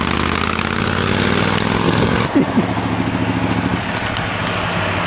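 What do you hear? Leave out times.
Moto Guzzi V-twin motorcycle pulling away and accelerating up through the gears, the engine pitch rising and dropping with each shift.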